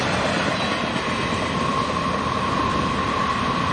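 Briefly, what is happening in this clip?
Train cars rolling past at track level: a steady rumble with wheels clacking over the rail joints.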